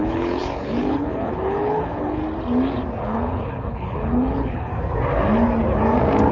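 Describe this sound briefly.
Two drift cars, one a Corvette, launching in tandem and drifting: their engines rev up and down over and over, with tyres squealing.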